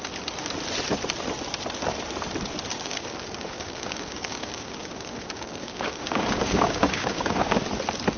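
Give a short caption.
Steady crackling patter of falling snow.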